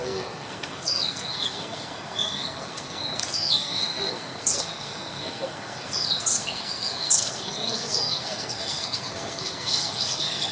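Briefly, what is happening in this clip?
Birds calling.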